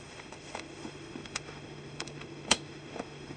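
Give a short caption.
Boat motor idling, a steady low hum.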